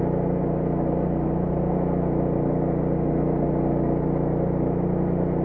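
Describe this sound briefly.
An engine running at a steady speed.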